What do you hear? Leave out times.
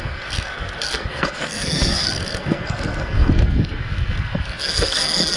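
Spinning reel being cranked to retrieve a feeder rig, with small clicks from the reel and wind buffeting the microphone.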